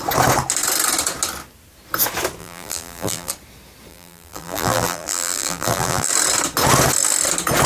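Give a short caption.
Poulan Woodshark chainsaw's recoil starter being pulled, the rope whirring out and the two-stroke engine spinning over freely with its spark plug out for a spark check.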